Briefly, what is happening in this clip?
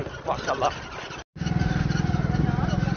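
A few words of speech, a brief dropout to silence.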